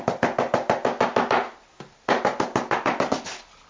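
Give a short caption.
A steel trowel and a hand float scraping and rubbing over a sand-and-cement deck mud bed as the shower floor is floated smooth.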